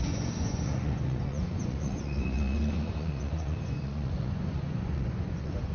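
Open-air building-site ambience: a steady low rumble, with a run of quick, high chirps from about a second in to about four and a half seconds in.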